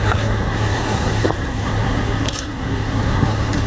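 A Honda's engine idling, a steady low hum heard from inside the car's cabin, with a couple of faint clicks.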